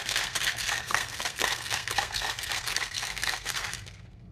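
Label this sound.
cocktail shaker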